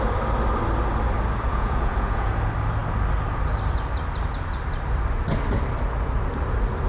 all the mornings of the ... - apr 12 2013 fri
Maribor, Slovenia, 12 April 2013, 07:21